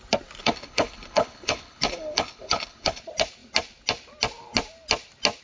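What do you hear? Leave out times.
Hammer driving nails into wooden planks.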